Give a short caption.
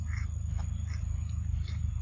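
Young macaque chewing mango, with faint scattered wet clicks and smacks.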